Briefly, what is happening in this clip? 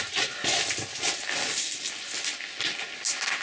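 Footsteps crunching and scraping on loose rock and rubble, in irregular steps and knocks as someone scrambles over a rock pile.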